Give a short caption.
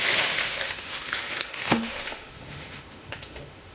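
A sharp knock.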